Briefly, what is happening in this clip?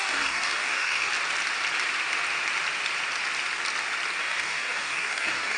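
Audience applauding steadily.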